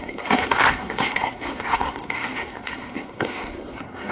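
A metal spoon stirring and scooping in a cup of instant ramen. It makes a few sharp clicks and scrapes, with one louder short noise about a second in.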